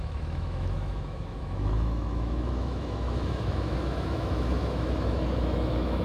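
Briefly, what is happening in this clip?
JCB 3DX backhoe loader's diesel engine working under load as the front bucket pushes soil. The engine revs up and drops back several times.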